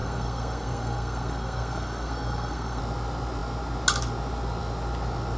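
Steady background machine hum, with one sharp click about four seconds in as the dauber lid is set back onto a metal can of PVC primer.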